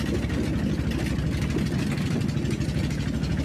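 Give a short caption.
Motorcycle engine of a rail trolley running steadily under way.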